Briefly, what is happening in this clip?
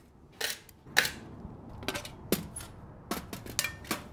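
Firebox folding metal camp stove being unfolded and set up: an irregular string of sharp metal clicks and clanks as its hinged panels swing open and snap together.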